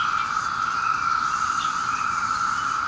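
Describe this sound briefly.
Chorus of Brood X periodical cicadas (17-year cicadas): a steady, unbroken drone at an even pitch.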